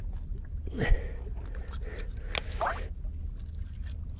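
Knife and fingers gutting a garfish by hand: small wet squelches and scrapes, with a sharp knock about a second in and a brief rustling burst about halfway through.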